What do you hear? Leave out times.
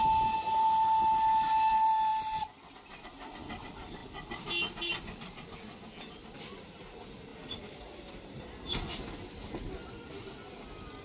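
Steam locomotive whistle sounding for a grade crossing: a short blast.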